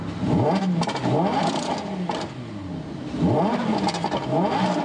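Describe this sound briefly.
Lamborghini Huracán LP610-4's 5.2-litre V10 revved in neutral in Strada (street) mode, heard from inside the cabin. The revs are blipped again and again, each burst rising and falling, often two in quick succession, with the engine dropping back to idle between.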